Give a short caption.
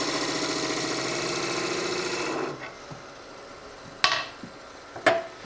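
A turning tool cutting the spinning ash blank on a wood lathe.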